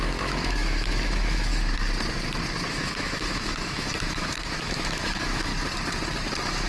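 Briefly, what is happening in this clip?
Onboard sound of a trials motorcycle riding down a wet, stony track: its engine running steadily under many sharp ticks and crackles from rain and stones hitting the bike and camera, with wind rumbling on the microphone.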